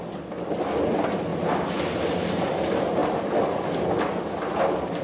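Rotating-drum dehairing machine running with a steady dense clatter as it tumbles a scalded carcass to strip out the hair.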